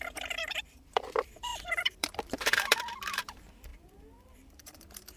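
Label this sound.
tools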